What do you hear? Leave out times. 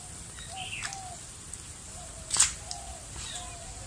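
Birds calling faintly.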